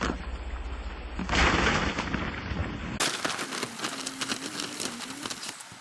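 Rushing, crackling outdoor noise of wind on the microphone and water spattering on a plastic backyard waterslide sheet. It is loudest in a burst about one and a half seconds in and changes abruptly to denser crackling about three seconds in.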